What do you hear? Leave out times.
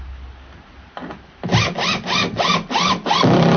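Cordless drill run in five short trigger pulses, each spinning up and winding down.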